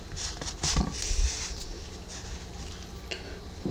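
Soft rustling and scratching of yarn as a metal yarn needle is pushed and drawn through crochet stitches to sew the headband's ends together, loudest about a second in, over a faint steady hum.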